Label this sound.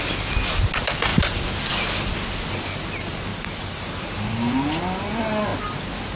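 lamb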